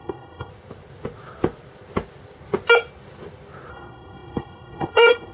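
Garrett ACE 250 metal detector sounding two short beeps, about two and a half and five seconds in, among a run of light taps and clicks. The detector is being tapped and checked for signals and false signals.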